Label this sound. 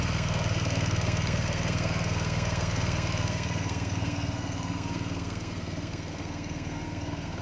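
scooter engine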